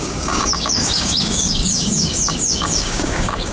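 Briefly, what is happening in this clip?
Male lazuli bunting singing: a quick run of high, down-slurred notes.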